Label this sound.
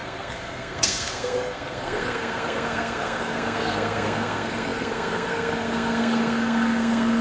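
palletising robot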